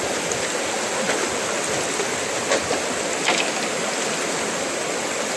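Fast river current rushing steadily around a bamboo footbridge. Two short sharp knocks come a little under a second apart, about three seconds in.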